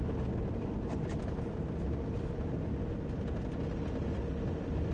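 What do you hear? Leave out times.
Inside the cab of a Nissan Navara crew-cab pickup driving on snow-covered roads: steady engine rumble and tyre noise.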